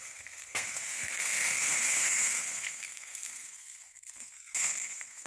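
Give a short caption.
Crackling and rustling of footsteps and handling in dry banana leaves and grass: irregular sharp cracks throughout.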